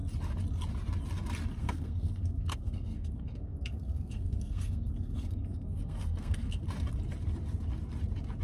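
Close-up chewing and biting of sweet potato fries, with small scattered mouth clicks and crackles, over a steady low hum inside a vehicle cabin.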